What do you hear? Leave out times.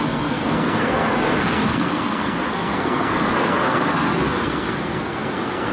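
Road traffic passing close by: several vehicles go past one after another, each a swelling rush of tyre and engine noise.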